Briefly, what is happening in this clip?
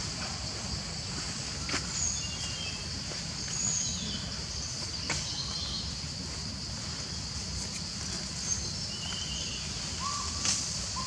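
Outdoor forest ambience: a steady high drone of insects over a low rumble, with a few short chirps and faint scattered clicks.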